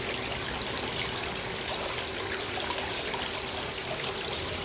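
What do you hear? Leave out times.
Shallow stream water trickling.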